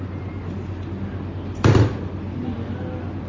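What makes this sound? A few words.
thump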